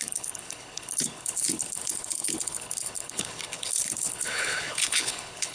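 Steel multi-tool pliers clamping down on a hard iron concretion: scattered small clicks and gritty scrapes as the jaws grip and shift on the nodule, which does not break.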